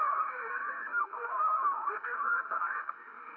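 A distant station's voice received on a Yaesu FT-840 HF transceiver, coming from its speaker thin and narrow-toned over a steady hiss of band noise. It is too garbled to make out words, and it stops shortly before the end.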